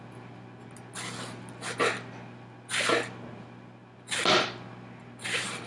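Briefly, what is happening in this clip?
Kitchen knife slicing through a tomato onto a cutting board: five separate cuts, each a short hiss, the fourth the loudest with a sharp knock.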